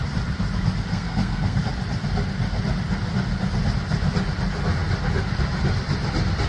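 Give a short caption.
A train led by the CT273 steam locomotive approaching.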